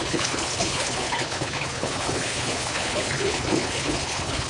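Chicken deep-frying in hot oil: a steady sizzle with scattered fine crackles.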